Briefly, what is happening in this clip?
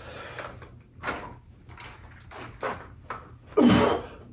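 A man breathing out hard with each rep of a heavy dumbbell Arnold press.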